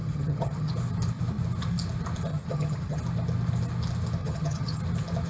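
A person drinking water from a plastic bottle: the water moves in the tipped-up bottle, with faint small clicks and crackles.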